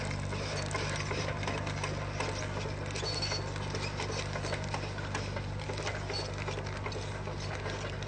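Mini excavator's engine running steadily with a low hum as the machine creeps along pulling a cable plough that lays conduit in the ground, with constant rapid, irregular clicking and rattling throughout.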